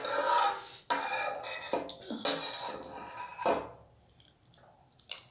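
Metal spoon scraping around the inside of a ceramic bowl of thick porridge, several scrapes in quick succession over about four seconds, then one short clink.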